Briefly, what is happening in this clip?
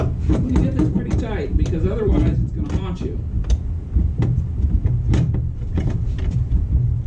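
Irregular metallic clicks and clinks of hand work on a transfer case shifter cable and its bracket under a Jeep, over a steady low hum.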